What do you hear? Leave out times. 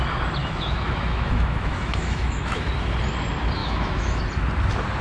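Outdoor ambience: a steady low rumble with scattered short bird chirps.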